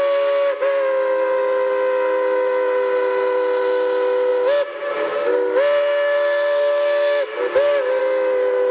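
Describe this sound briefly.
Train rolling past with a steady rumble and clatter of wheels on rail.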